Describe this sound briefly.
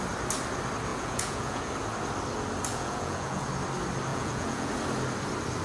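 CC 206 diesel-electric locomotive approaching from a distance, its engine a steady low drone with general outdoor noise.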